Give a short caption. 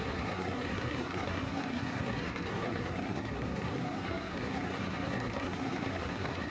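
Lister diesel engine, just started with its starting handle, running steadily.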